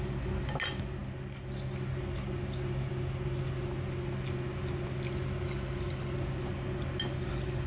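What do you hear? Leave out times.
Metal fork clinking against a ceramic bowl of boiled instant noodles a few times.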